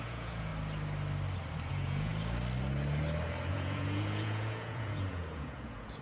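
1981 Lancia Beta Zagato's twin-cam four-cylinder engine as the car drives off: a quiet, steady note that rises in pitch as it accelerates about two seconds in, then drops back and fades as the car moves away near the end.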